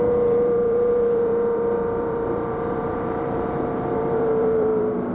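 Traction motor of an MBTA trackless trolley bus heard from inside the moving bus: a steady electric whine with a lower hum and road rumble underneath, dropping in pitch about four and a half seconds in as the bus slows.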